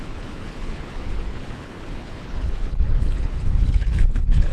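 Water pouring from a collapsible water bag into a metal camping pot, over a low rumble of wind on the microphone that grows louder from about three seconds in.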